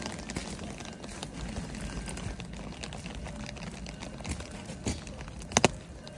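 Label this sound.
stream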